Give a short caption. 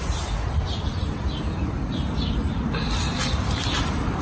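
Outdoor background sound: a steady low rumble with a few faint, short bird chirps scattered through it.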